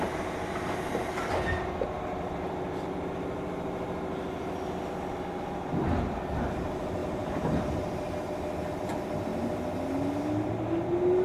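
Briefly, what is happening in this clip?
Motors and WN-drive gears of a JNR-built 201 series electric train, heard from inside a motor car.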